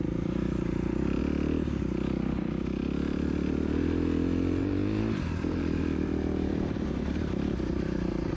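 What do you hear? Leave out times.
Motocross dirt bike engine running under throttle as the bike is ridden over a dirt track, its pitch rising and falling as the rider opens and closes the throttle.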